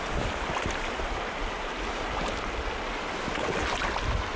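Steady rush of fast-flowing creek water, with low wind buffeting on the microphone and a few short sharp sounds near the start and again near the end.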